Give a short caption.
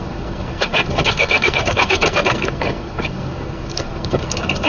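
Hands handling small parts on a workbench.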